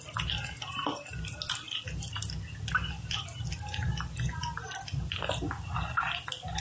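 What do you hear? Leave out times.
Newborn Pinscher puppies suckling at their mother: a steady stream of small wet smacking and clicking sounds, with a few faint short squeaks.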